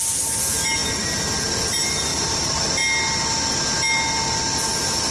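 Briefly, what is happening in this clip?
Amtrak GE P42DC diesel locomotive passing close alongside the platform, its engine running loud.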